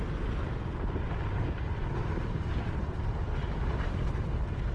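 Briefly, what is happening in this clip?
Honda XRM 125 motorcycle's single-cylinder four-stroke engine running steadily while riding in traffic, mixed with wind buffeting the microphone and road noise.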